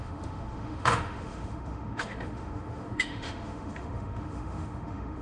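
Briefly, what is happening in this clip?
Metal clinks and knocks as the housings and parts of a Garrett T04E turbocharger are handled and taken apart by hand, a few sharp clanks spread through.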